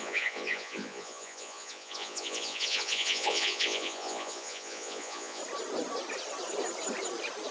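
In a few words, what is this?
birdsong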